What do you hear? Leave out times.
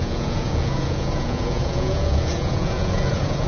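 Riding inside a 2018 Gillig Low Floor 29-ft CNG bus under way: steady low engine and road rumble.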